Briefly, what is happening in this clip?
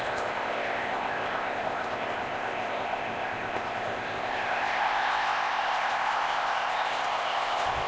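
Baseball stadium crowd.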